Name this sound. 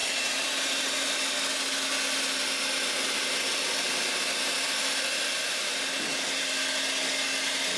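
hand mixer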